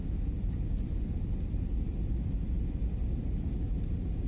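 Steady low rumble of jet airliner cabin noise, engines and rushing airflow heard from inside the cabin during the approach to landing.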